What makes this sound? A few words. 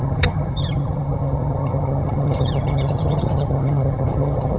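golf club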